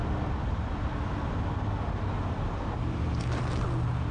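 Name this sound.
ambient noise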